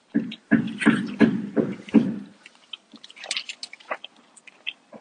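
A man making a quick run of short, rhythmic vocal sounds with his mouth for about two seconds, then scattered soft mouth clicks and smacks.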